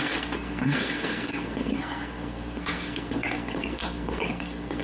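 Close-up eating sounds: wet chewing and lip smacking of soft spinach curry (palak paneer) as a finger is licked clean, with a metal fork clicking and scraping in a black plastic takeout tray. Short clicks come throughout, two louder ones near the start and about a second in.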